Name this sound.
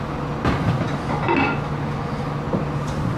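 dishes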